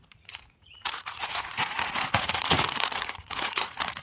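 Bag of Rap Snacks potato chips crinkling as it is handled right up against the microphone: a few light clicks at first, then about a second in a loud, continuous crackle of the packaging that lasts until near the end.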